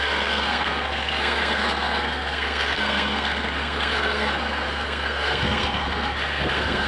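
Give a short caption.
Hydraulic stump drill on a mini excavator, running against a steady diesel engine drone.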